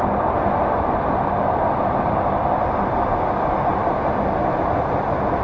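Russian suburban electric train (elektrichka) running at speed, heard from inside the carriage: a steady rumble and hiss of wheels on rails and running gear.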